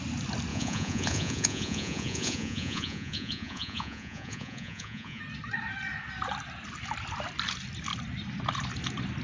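Hands sloshing and splashing in shallow, weedy water while feeling for fish, with louder splashes near the end. A rooster crows about five and a half seconds in.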